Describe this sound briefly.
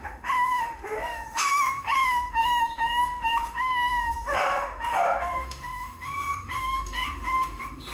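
A young puppy crying.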